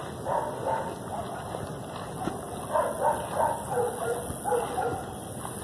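A dog barking repeatedly: a couple of short barks about half a second in, then a quicker run of barks from about two and a half to four and a half seconds in.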